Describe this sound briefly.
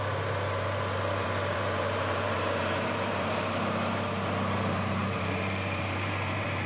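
New Holland TS115 tractor's diesel engine running steadily under load while it pulls a subsoiler ripper through the soil.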